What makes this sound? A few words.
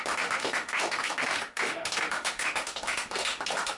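applause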